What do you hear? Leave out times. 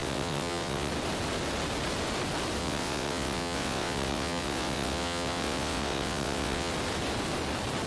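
Steady rushing noise of a small boat moving on the river, water wash and wind on the microphone, with no clear engine note.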